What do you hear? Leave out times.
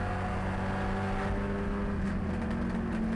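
Spec E30 BMW race car's engine at racing speed, heard from inside the cockpit, its pitch climbing under acceleration and dropping several times for shifts and corners.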